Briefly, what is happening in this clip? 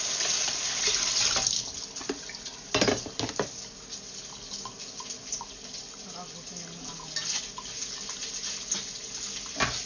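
A kitchen tap running in spells as cubed squash is rinsed in a plastic colander, with a few knocks.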